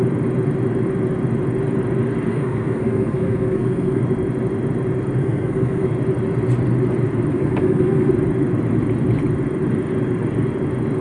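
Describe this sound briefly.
MG ZS on the move, heard from inside the cabin: steady road and engine noise, a constant low sound with no changes or sharp events.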